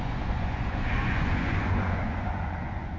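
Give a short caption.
High Speed Train with class 43 diesel power cars passing and drawing away.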